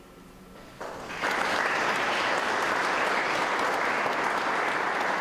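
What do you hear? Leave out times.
Audience applauding.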